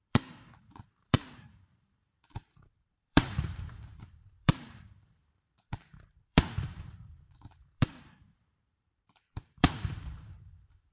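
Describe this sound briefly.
Aerial firework shells bursting in a steady run of sharp bangs, each trailing off in a rolling echo.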